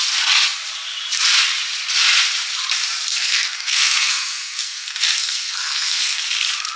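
Crisp fried snack mixture of gram-flour strands, fried peanuts and chana dal being tossed and mixed with powdered sugar and spices. It makes a dry rustling crunch that swells and fades about once a second.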